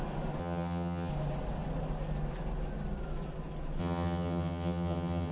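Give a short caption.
Interior of an old, heavily worn Scania CL94UB city bus on the move.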